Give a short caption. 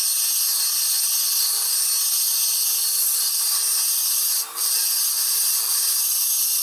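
Flexible-shaft rotary tool running a double-cut burr against the steel of a Stihl MS660 chainsaw muffler, grinding the muffler's opening out to match the enlarged exhaust port. A steady high grinding hiss over the motor's whine, broken by short pauses.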